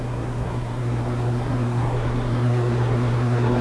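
A steady low hum with an even hiss over it, growing slightly louder.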